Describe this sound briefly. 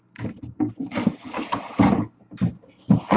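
Cardboard boxes being handled and set on a glass countertop.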